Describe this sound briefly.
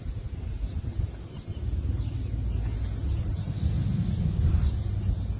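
Outdoor background noise.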